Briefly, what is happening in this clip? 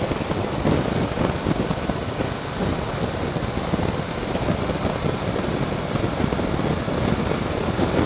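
Wind rushing over the microphone while riding a Triumph Tiger 800 XCx motorcycle, with its 800 cc three-cylinder engine running underneath.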